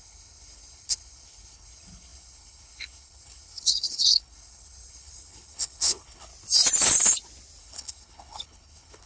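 Steady high insect chorus buzzing throughout, broken by two short loud bursts of sound, about three and a half and six and a half seconds in, the second the louder.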